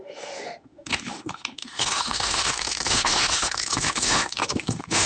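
Foil wrapper of a pack of baseball trading cards being torn open and crinkled by hand. It is a loud, dense crinkling that starts about a second in and runs on, with a brief lull near the end before a last burst.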